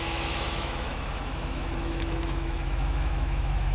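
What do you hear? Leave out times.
2017 Ram 2500's 6.4-litre HEMI V8 running at low speed as the pickup drives along a dirt trail, growing steadily louder as it comes close and passes.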